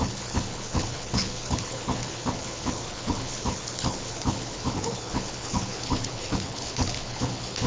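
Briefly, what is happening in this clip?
Semolina uttapam batter cooking on a hot tawa.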